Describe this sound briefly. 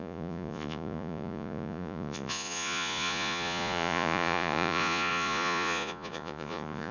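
Hydraulic aluminium floor jack being let down under a car.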